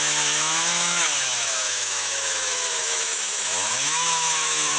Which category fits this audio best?
Sound effects > Other mechanisms, engines, machines